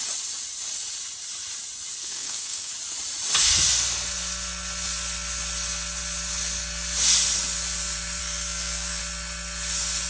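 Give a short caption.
Iwata Eclipse BCS airbrush hissing steadily as it sprays white paint in short tracing strokes, with five louder puffs of air as the trigger is pulled back further.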